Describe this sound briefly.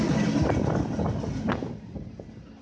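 Canadian Pacific freight cars rolling past, mostly empties.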